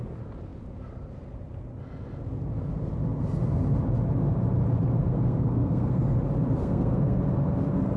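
Car driving, a steady engine and road noise that grows louder between about one and a half and three and a half seconds in, then holds steady.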